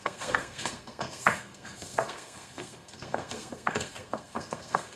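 Wooden pieces of a Nina Ottosson Dog Fighter puzzle toy clicking and knocking as a Norwich terrier puppy paws and noses at them. The light taps come irregularly, several a second.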